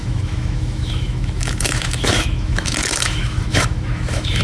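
Thick white slime being pressed and stretched by hand, giving off clusters of sharp clicking pops, loudest about three seconds in, over a steady low hum.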